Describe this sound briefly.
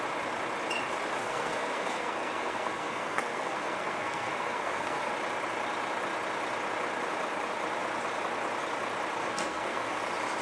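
Front-lift garbage truck's diesel engine running steadily as it pulls up and stops.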